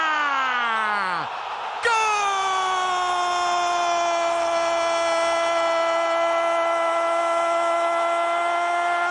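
A Spanish-language football commentator's goal call: a drawn-out shout falling away over about two seconds, then after a quick breath one long 'gol' held at a steady high pitch for about seven seconds, announcing a goal just scored.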